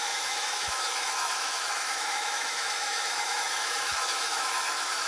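Electric stand mixer running at a steady speed, its beater turning in a bowl of cake batter, with a few faint low knocks.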